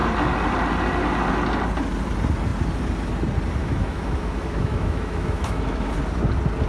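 Steady low rumble of a truck engine idling, with a hiss in the upper range that eases off about one and a half seconds in.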